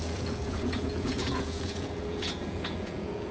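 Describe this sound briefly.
Mini excavator's diesel engine running steadily.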